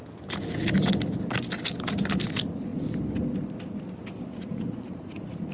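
Slime being worked by hand into a plastic tub of other slimes: sticky clicks and crackling pops, thickest between about a half and two and a half seconds in, then softer squishing.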